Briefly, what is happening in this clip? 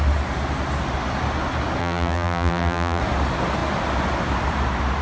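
Railway station platform background noise: a steady rumble of trains and traffic.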